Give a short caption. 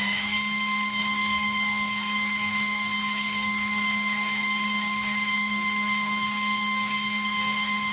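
Delta THD1348HE 48 V high-speed brushless fan spinning up under PWM control.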